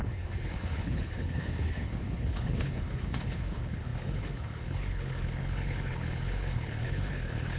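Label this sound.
motorcycle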